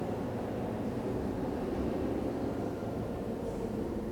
Rue de la Légion dHonneur, Saint-Denis, France - La Basilique de Saint-Denis (Lady Chapel)
The quietest spot in La Basilique de Saint-Denis with an almost constant stream of local people lighting candles and offering prayers (recorded using the internal microphones of a Tascam DR-40).